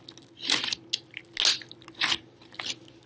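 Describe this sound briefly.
Mixed slime being kneaded and squeezed by hand, giving irregular sticky clicks and crackles.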